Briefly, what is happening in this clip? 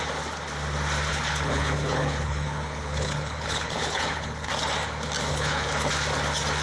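John Deere excavator's diesel engine running steadily while its bucket tears into a wood-frame house, with repeated cracking and crunching of splintering wood and falling debris.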